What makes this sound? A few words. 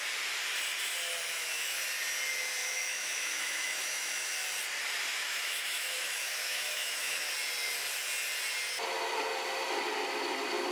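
angle grinder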